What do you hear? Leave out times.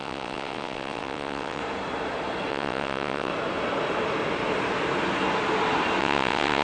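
Hector Rail diesel locomotive's engine throttling up, growing steadily louder.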